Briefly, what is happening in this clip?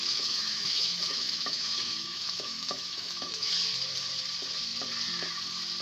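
Food sizzling steadily in hot oil in an aluminium pan, stirred with a wooden spatula that scrapes and knocks against the metal in short, irregular ticks.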